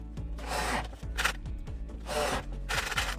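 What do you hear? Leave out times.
Cordless drill-driver driving wood screws through a plywood top into a pine frame: a string of short whirring runs of the motor, one per screw, the first two longer and the rest quick, each cut off as the screw seats.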